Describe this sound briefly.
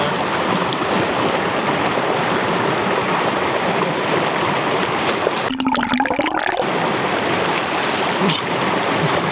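Small fast mountain stream rushing and gurgling over stones close by.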